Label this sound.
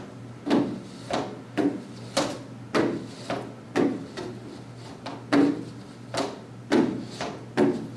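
window scraper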